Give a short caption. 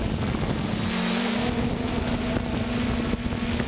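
Quadcopter drone's motors and propellers humming at a steady pitch, with wind noise on the microphone.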